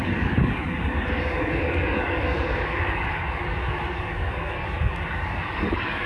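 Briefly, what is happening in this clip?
Boeing 737-700 jet engines (CFM56-7B) running as the airliner rolls along the runway on arrival: a steady rumble with a hiss above it. Wind buffets the microphone throughout.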